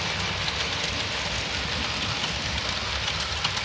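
Model railway freight train rolling past close by: a steady rumble and hiss of metal wheels on the track, with small irregular clicks as the wagons run over the rail joints.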